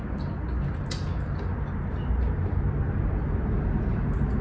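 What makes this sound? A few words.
fork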